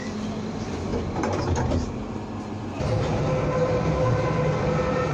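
London Underground train noise on a deep-level tube platform: a steady rumble that grows louder about two and a half seconds in, joined by steady whining tones from a train in the tunnel.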